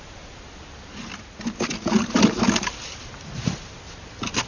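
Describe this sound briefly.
Irregular crunching and clicking close to the microphone.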